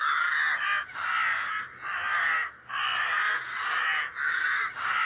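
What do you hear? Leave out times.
A flock of crows cawing continuously, many short calls overlapping.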